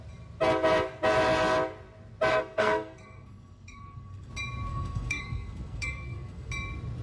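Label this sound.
train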